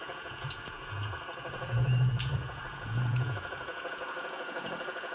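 Underwater sound picked up through the housing of a jig-mounted GoPro: a steady mechanical hum with a fast ticking rhythm. Three low, muffled thumps come in the middle, the second and loudest about two seconds in, with a sharp click just after it.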